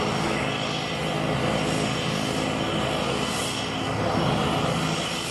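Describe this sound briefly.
ATR 72-600's Pratt & Whitney PW127M turboprop engines running as the airliner taxis on the runway, a steady propeller drone made of several held tones.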